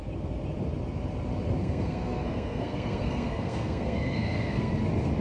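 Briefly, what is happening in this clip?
Southern Class 377 electric multiple-unit train running in alongside the platform, its wheels rumbling on the rails and growing louder as it comes level.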